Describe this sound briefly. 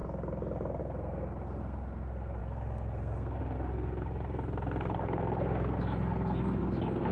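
Sikorsky UH-60 Black Hawk helicopter passing low overhead, its twin turboshaft engines and rotor running with a rapid rotor thudding.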